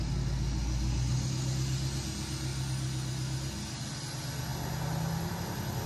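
Ford 6.7 Powerstroke V8 turbo-diesel idling through a 5-inch exhaust, a steady low note that shifts slightly a couple of times.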